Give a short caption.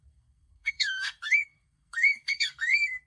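Cockatiel whistling.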